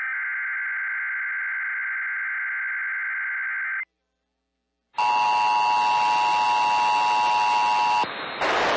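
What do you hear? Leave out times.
Emergency Alert System SAME header.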